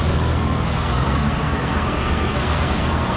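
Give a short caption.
A large diesel engine running steadily with a low hum.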